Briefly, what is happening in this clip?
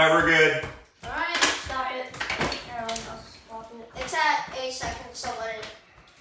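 Children's voices talking and chattering.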